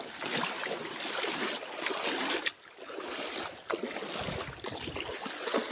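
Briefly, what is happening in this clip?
Footsteps splashing and wading through shallow river water, irregular and loud.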